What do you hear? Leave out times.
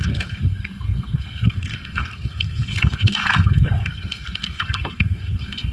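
Sea water sloshing against the hull of a small outrigger boat, over a low rumble.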